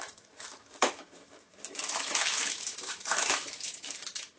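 Cardboard door of an advent calendar pushed open with a couple of sharp pops, then crinkling of packaging as a small figure is pulled out of its compartment.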